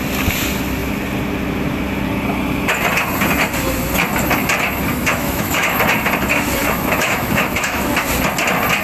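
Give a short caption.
Hydraulic excavator running under load, its engine humming steadily.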